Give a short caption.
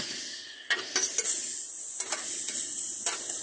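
Shredded cabbage and beef sizzling in a wide, shallow metal pan while a metal spatula stirs them. A steady sizzle runs throughout, broken by a dozen or so sharp clinks and scrapes of the spatula against the pan at irregular intervals.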